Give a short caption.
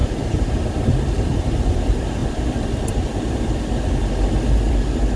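Inside a car driving slowly on a rough dirt road: a steady low rumble of engine and tyres.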